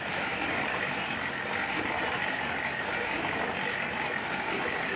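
Belt-driven screw oil expeller pressing mustard seed, running steadily with a dense, even mechanical noise.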